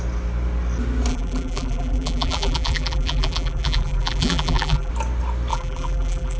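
Metal spoon stirring coffee in a tumbler: a quick, irregular run of light clinks and taps, with the sharpest one a little past the middle.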